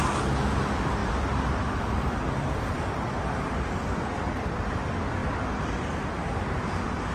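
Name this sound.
traffic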